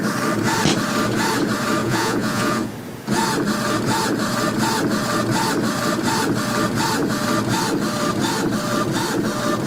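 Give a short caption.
Epson Stylus S22 inkjet, converted into a homemade direct-to-garment printer, printing.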